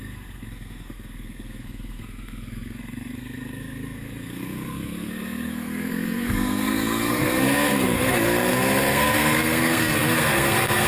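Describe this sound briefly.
Gio X33 140 cc pit bike's single-cylinder four-stroke engine accelerating hard through the gears.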